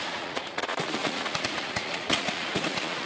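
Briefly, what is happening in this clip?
Aerial fireworks display: shells bursting with bangs and dense crackling.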